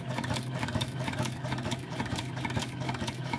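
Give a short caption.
Hand-cranked cobbler's sewing machine stitching leather.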